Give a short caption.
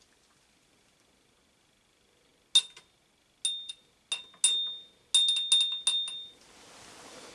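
Laboratory glassware clinking. A couple of faint taps come first.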